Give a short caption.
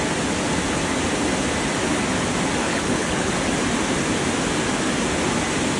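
WashTec gantry car wash's dryer blowers running, a steady rush of air blasting over the car in the drying phase.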